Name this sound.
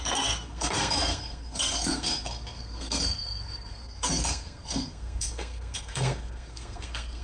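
cordless drill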